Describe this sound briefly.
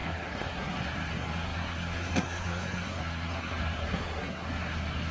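Caterpillar 320B excavator's diesel engine running steadily under load as it digs and loads, with a steady high whine from its hydraulics.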